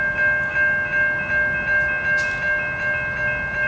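Railroad crossing bell ringing steadily, about three strikes a second, over a low rumble.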